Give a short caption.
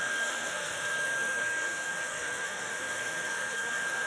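Handheld hair dryer blowing steadily with a high whine, drying water-washed graphics card circuit boards.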